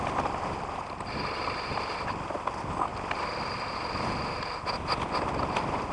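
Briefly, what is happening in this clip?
Steady wash of water along a sailing yacht's hull and wind on the microphone as the boat sails along, with a few faint brief clicks and thin high whines.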